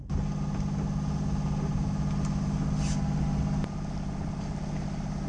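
Sailing yacht's inboard engine running steadily at low speed while motoring, a constant low hum with a slight drop in level about four seconds in.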